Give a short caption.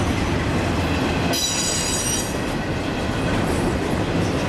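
Intermodal freight train of double-stack container well cars rolling past close by, with steady wheel-on-rail noise.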